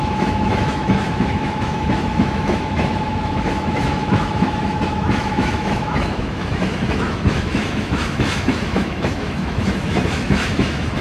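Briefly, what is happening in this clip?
Long freight train of container wagons rolling past, its wheels clicking steadily over rail joints and points.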